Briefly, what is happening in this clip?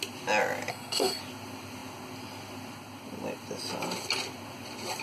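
Plastic paint bottles being handled on a table: a couple of sharp clicks and knocks.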